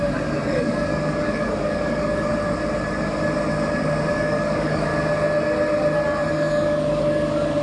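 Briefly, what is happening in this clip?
Mitsubishi Fuso truck's diesel engine labouring under a heavy load of oil palm fruit bunches, pulling slowly and steadily with a constant whine over the engine note as the truck comes close and passes.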